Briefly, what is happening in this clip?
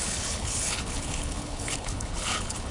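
A hand rubbing dried rosemary into a raw chicken breast on a wooden cutting board.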